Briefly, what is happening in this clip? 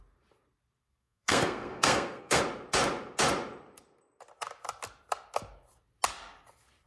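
CETME C rifle in 7.62×51 mm firing: a few single shots.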